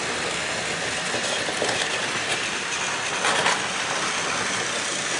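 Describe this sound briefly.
Several battery-powered Plarail toy trains and a suspended monorail running on plastic track at once: a steady whirring and rattling of small motors and wheels, with a few sharp clicks along the way.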